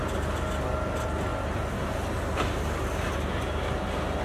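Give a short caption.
Diesel-electric locomotive of an intercity passenger train running steadily as the train departs: a continuous low engine drone.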